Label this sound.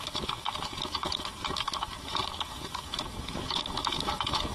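mountain bike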